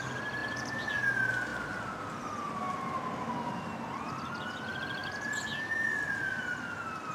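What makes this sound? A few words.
siren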